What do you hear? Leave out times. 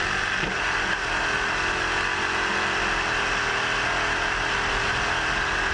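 Crate sprint car's GM 602 crate small-block V8 running hard at racing speed, heard from the open cockpit. It is loud and continuous, its pitch rising and falling a little through the laps.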